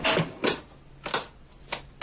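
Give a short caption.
Stainless-steel jar being set onto and seated in the plastic base of an Atomberg BLDC mixer grinder.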